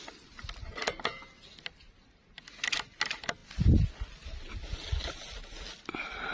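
Handling noise from a scoped air rifle being moved and re-aimed: scattered light clicks and knocks, and one low thump about three and a half seconds in. A brief higher-pitched sound comes near the end.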